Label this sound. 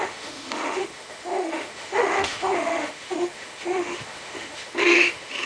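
puppy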